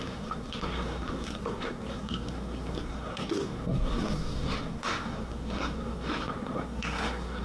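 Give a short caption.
Chewing and crunching mouthfuls of Reese's Puffs cereal in milk, with scattered sharp clicks of a metal spoon in a plastic bowl.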